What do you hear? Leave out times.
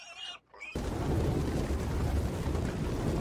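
A run of separate animal sounds. First, high peeping chirps from ostrich chicks over a steady noise.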